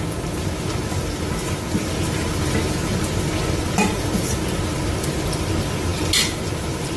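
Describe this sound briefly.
Thick curry frying in a stainless steel pot: a steady sizzle.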